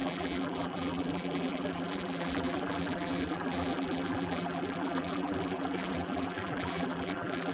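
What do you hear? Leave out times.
Cessna 172's engine and propeller running steadily, heard inside the cockpit, as the plane descends on final approach to land.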